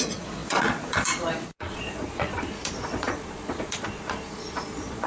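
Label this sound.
steamer pot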